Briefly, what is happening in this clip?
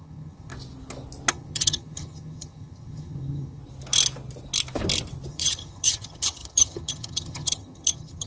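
Ratchet wrench clicking as a bolt on the power steering pump bracket is run in.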